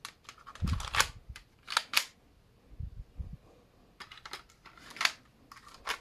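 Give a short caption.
LEGO-brick toy guns being reloaded by hand: a string of sharp plastic clicks and clacks as bricks, bolts and magazines are worked.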